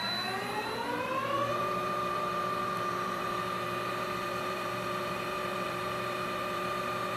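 ETCNC 2060 CNC lathe spindle starting up: a whine rising in pitch for about two seconds as the spindle spins up, then running steadily at speed.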